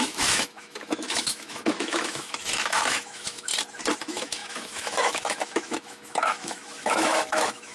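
Plastic cleaning-product bottles and a plastic caddy being pulled out of a cabinet and set down, making irregular clunks, knocks and rattles.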